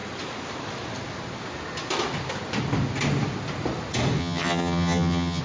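Blue steel locker door being handled at its key lock: a series of sharp metallic clicks and knocks starting about one and a half seconds in, the loudest about four and a half seconds in.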